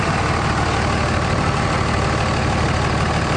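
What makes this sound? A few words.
diesel engine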